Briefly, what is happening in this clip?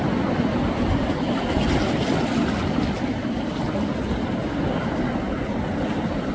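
Sea waves breaking and washing over a pebble shore.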